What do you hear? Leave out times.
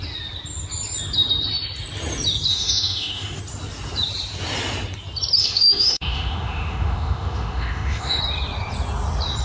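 Songbirds calling faintly in woodland, short chirps and whistles here and there over a low steady background noise.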